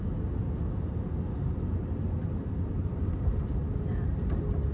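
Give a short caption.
Steady low rumble of engines and airflow heard inside an Airbus A321 passenger cabin, with a faint steady hum above it.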